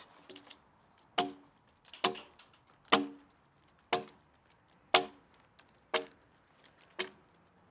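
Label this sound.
axe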